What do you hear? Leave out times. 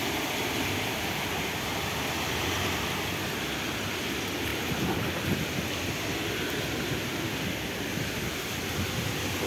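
Steady rushing noise of heavy rain falling on floodwater covering a street and parking lot.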